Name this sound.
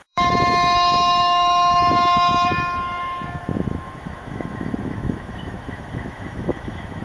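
train horn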